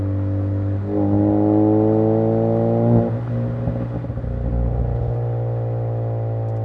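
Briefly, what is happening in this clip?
Turbocharged Ford Focus engine and exhaust under way, droning steadily at cruise with a few step changes in pitch.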